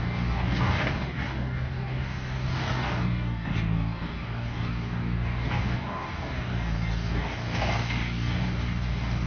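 Diesel engine of a demolition excavator running, its pitch stepping up and down as the hydraulics take load, with scattered knocks and crunches of rubble.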